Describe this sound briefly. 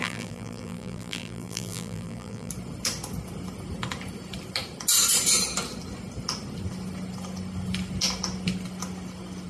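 Amazon parrot cracking dried corn kernels off the cob with its beak: scattered sharp crunches and clicks.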